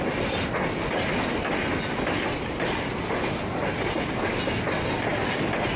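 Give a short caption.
Freight train wagons rolling past, their wheels clicking and clacking steadily over the rail joints.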